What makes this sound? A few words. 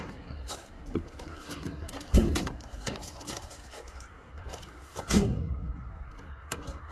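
compartment door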